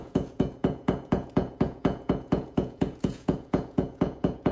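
Large kitchen knife chopping at a hard sugar loaf wrapped in paper, a fast even run of sharp knocks at about four to five a second.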